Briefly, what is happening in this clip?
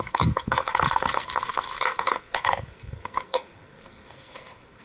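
A thin metal rod stirring blue-tinted liquid glue in a plastic bowl.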